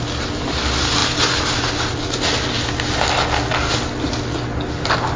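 Soft rustling and crumpling of paper napkins and paper food wrappers, with a few small clicks from handling the food.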